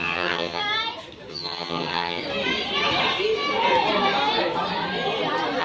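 Many girls' voices shouting and chattering over one another during a captain ball game, with short high calls.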